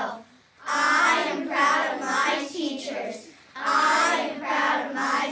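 A group of children reciting a school pledge together in unison, in phrases broken by two short pauses.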